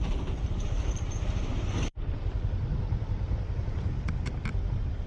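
Motorcycle riding along a dirt road: a steady rumble of engine and tyres mixed with wind buffeting the camera microphone. The sound drops out for an instant about two seconds in.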